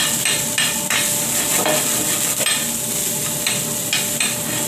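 Garlic, onion and bay leaves sizzling in hot oil in a metal frying pan, sautéing until fragrant, while a metal spoon stirs them, clicking and scraping against the pan about twice a second.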